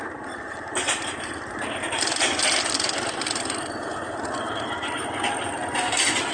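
A motor vehicle driving along a rough dirt road: steady engine and road noise, with a few brief louder jolts and rattles.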